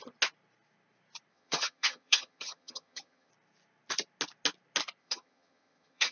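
Tarot deck being shuffled overhand from hand to hand: quick clicks of cards dropping onto the pack, in a few short runs with pauses between.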